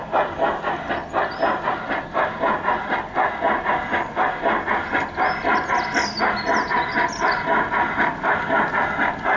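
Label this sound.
model steam locomotive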